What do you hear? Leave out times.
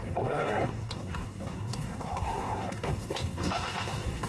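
Goats bleating several times.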